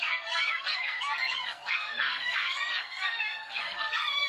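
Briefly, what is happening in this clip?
Several 40-day-old German Shepherd puppies yelping and whining, many high-pitched cries overlapping without a break.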